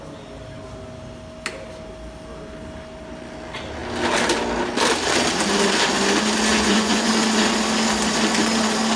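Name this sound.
blender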